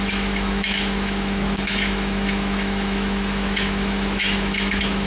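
A few faint, irregular light clicks of metal parts being handled: the axle nut and anti-rotation washers on the e-bike's front hub-motor axle, over a faint steady hum.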